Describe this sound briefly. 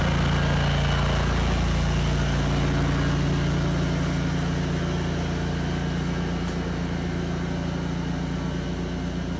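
Cub Cadet 106 garden tractor's single-cylinder Kohler engine running steadily while the tractor mows grass.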